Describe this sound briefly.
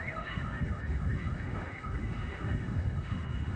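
A warbling siren-like tone.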